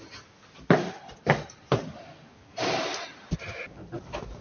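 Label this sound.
metal shelving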